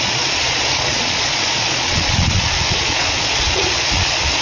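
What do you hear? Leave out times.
Potato sticks deep-frying in hot oil in an iron kadai: a steady, even sizzle.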